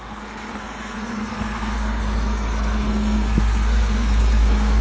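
Low rumbling vehicle noise growing steadily louder, with a faint steady hum and one short click about three and a half seconds in.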